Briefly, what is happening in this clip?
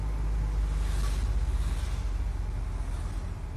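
Steady low rumble of a car's engine and tyres heard inside the cabin while driving.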